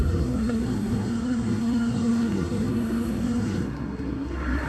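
6.7 Cummins diesel running at PTO idle-up, driving the hydraulics of an Altec AT37G bucket boom while the boom is worked. There is a steady low rumble under a steady hum that stops about four seconds in, and a brief low knock at the very start.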